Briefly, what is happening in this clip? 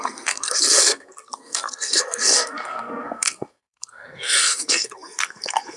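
Close-up eating sounds of a person biting and chewing meat off a cooked buffalo bone, with many sharp clicks of teeth and mouth.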